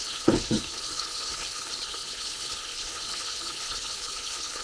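Oil sizzling steadily in a frying pan around battered tempura pieces deep-frying. Two short knocks about half a second in.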